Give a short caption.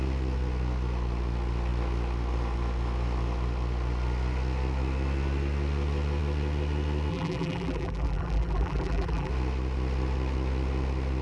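Paramotor engine and propeller running behind the pilot in flight, with wind rush on the microphone.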